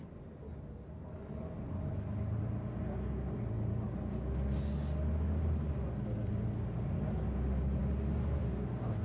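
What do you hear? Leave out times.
Scania OmniCity single-deck bus heard from inside the cabin while driving: steady engine and road noise.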